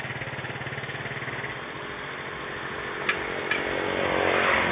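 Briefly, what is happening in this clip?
Small motorcycle engine running at idle with a quick, even pulse.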